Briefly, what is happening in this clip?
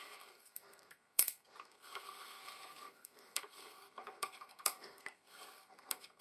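Pencil lead scratching across plywood in a run of strokes while a tape measure is swung as a compass to draw an arc, with sharp clicks and taps from the tape measure's case and hook scattered through.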